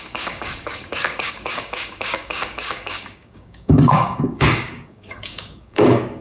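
Setting spray pumped rapidly in short misting hisses, about four or five a second, stopping after about three seconds. Near four and six seconds in come a few louder sudden thumps.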